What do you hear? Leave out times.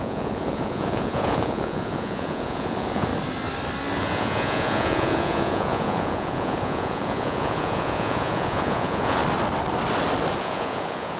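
Kawasaki Z750R's inline-four engine running at moderate revs, around 5,000 rpm on light throttle, its pitch rising several times as the bike accelerates and dropping back between. Heavy wind noise on the microphone runs over it.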